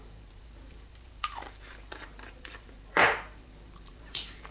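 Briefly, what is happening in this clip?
Small paint and ink bottles being handled on a wooden worktable: three sharp knocks and clicks.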